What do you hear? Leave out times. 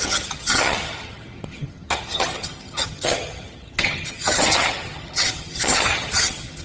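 Wind-up plastic acrobat toy flipping over and over on a tabletop: its clockwork and plastic hands and feet rattle out quick runs of clicks and clatter, broken by short pauses.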